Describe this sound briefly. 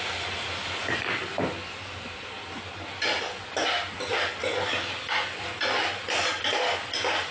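Metal spoon clinking and scraping against a small steel saucepan while stirring chopped onion, garlic and green chilli frying in oil, over a steady sizzle.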